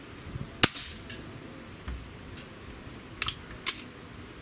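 Beeman R7 spring-piston breakbarrel air rifle firing once, a sharp crack about a second in. A few seconds later come three sharper metallic clicks as the barrel is broken open to cock it.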